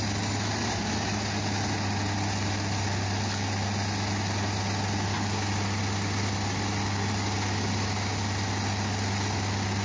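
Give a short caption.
Doppstadt DW 3060 slow-speed shredder running while it shreds brushwood, its diesel engine giving a loud, steady drone with a deep hum.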